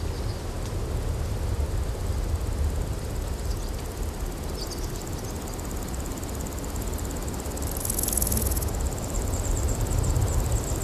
hot afternoon, windy, in tree alley in between fields, insect + birds + swallows + distant dogs + wind. equip.: SD722 + Rode NT4.
Co. Meath, Ireland